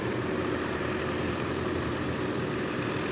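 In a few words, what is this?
truck engine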